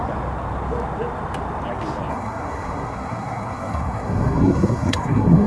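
Steady outdoor background noise with a low rumble, which grows louder and rougher about four seconds in. A single sharp click comes shortly after.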